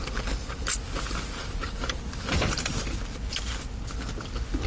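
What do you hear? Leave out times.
A person biting into and chewing a burger, with the paper wrapper crinkling and crackling.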